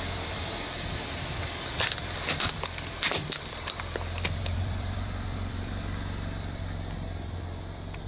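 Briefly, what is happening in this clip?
A car engine running slowly as the car rolls over objects on the ground.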